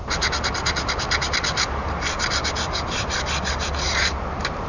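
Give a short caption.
Hand sanding of a carved wooden serving spoon.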